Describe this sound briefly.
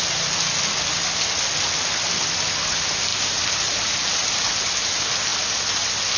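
Water spraying down from overhead sprinkler pipes onto a pen of buffaloes and splashing on their backs and the floor.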